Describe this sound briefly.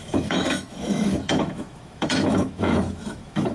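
Iron trivet and long iron fire tongs clinking, knocking and scraping on a tiled hearth as the trivet is set down over the firewood and pushed into place, in irregular bursts of clatter.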